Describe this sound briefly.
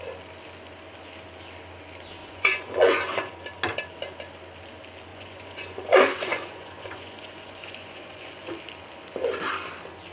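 Boiled rice being stirred into chicken and vegetables in a metal pot.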